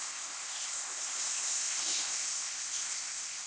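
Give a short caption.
Kangkong (water spinach) and pumpkin sizzling in a hot wok as they are stirred and tossed with a metal spatula.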